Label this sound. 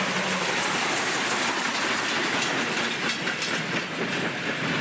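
steam train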